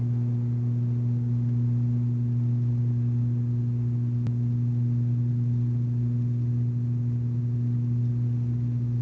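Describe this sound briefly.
ATR 72-600 turboprop engine and six-bladed propeller at takeoff power, heard from inside the cabin beside the engine. It is a loud, steady, deep propeller drone with a strong low hum and a higher overtone.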